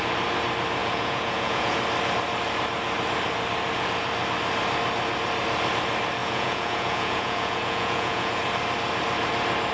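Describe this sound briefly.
Ship's engine-room machinery running: a loud, steady mechanical din with a constant hum at a few fixed pitches.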